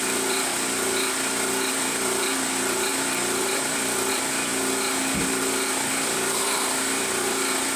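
A small motor humming steadily, with a regular throb about one and a half times a second.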